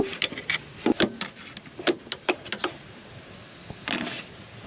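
Metal hand tools clicking and clinking: needle-nose pliers being handled and worked onto a spring hose clamp on the throttle body. A quick, uneven run of about a dozen sharp clicks comes over the first three seconds, then a short scuffing noise about four seconds in.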